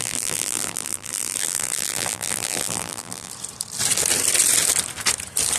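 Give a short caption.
A drill-driven sanding pad running against a plastic headlight lens, grinding off oxidation with a steady whine.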